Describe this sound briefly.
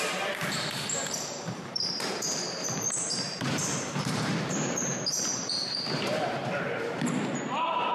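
Basketball game on a hardwood gym floor: the ball bouncing as it is dribbled and passed, sneakers squeaking, and players shouting, all echoing in a large gym.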